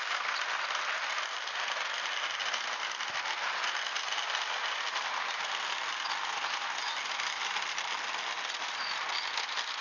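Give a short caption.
Lionel O gauge toy train running on its metal track.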